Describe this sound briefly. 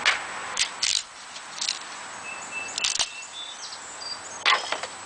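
Collins camp hatchet striking and splitting thin strips of dry pallet board into kindling on a wooden chopping block: a run of sharp wooden knocks and cracks at uneven intervals.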